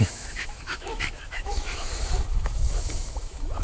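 An American bully puppy lapping and splashing at pond water with her muzzle, giving a run of short irregular wet sounds.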